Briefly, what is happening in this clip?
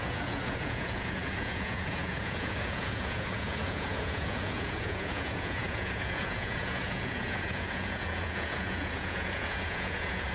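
Loaded coal hopper cars of a long freight train rolling past at about 45 mph: a steady, continuous rolling noise of steel wheels on the rails.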